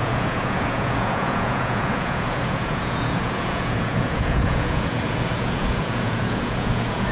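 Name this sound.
insect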